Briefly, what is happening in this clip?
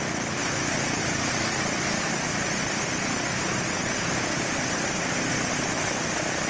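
Lockheed P2V Neptune air tanker's Wright R-3350 radial piston engines running steadily on the ground, propellers turning, at an even, unchanging speed.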